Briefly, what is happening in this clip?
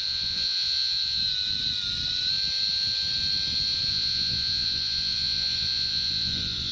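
Electric jigging reel's motor whining steadily as it winds.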